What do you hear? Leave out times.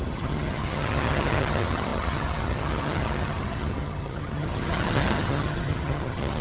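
Ocean surf washing onto a beach, the rush of the waves swelling and easing several times.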